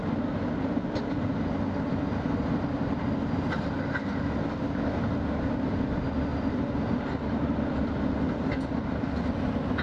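Caterpillar 320C L tracked hydraulic excavator's diesel engine running steadily under load during demolition, with a handful of sharp clanks and knocks from the wrecked building being pulled apart.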